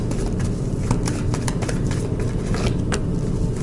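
Tarot cards being handled and shuffled, a run of light card clicks and flicks, with a card laid down on the spread.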